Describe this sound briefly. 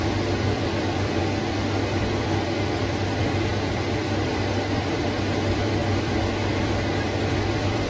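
Steady room tone: a constant low hum with an even hiss underneath and no distinct sounds standing out.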